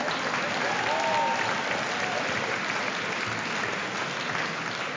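Audience applauding steadily in a large hall.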